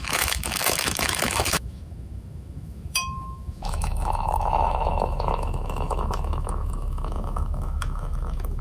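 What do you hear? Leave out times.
Close-up handling of paper tea-bag packets in a wooden box, with scattered light taps and clicks.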